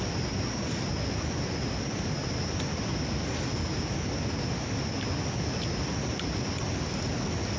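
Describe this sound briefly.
Close-up eating sounds: chewing roasted meat and rice eaten by hand, with a few small clicks. A steady high-pitched hum runs underneath.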